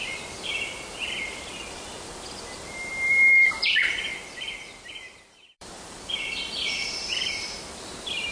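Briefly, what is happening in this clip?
Birds chirping in short groups of quick repeated notes over a steady hiss.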